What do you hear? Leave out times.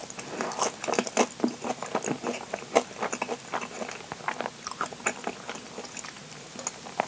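Chewing and crunching of deep-fried, breadcrumb-coated Japanese curry bread (karē pan), the crisp crust crackling in quick clicks with each chew.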